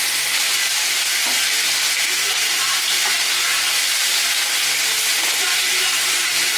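Venison burger patties sizzling in a hot frying pan, a steady hiss with a few faint clicks.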